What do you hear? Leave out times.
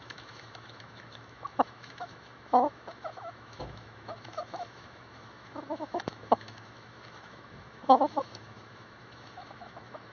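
Chickens clucking in short, scattered calls while pecking seed from bare dirt, with quick sharp taps of beaks striking the ground.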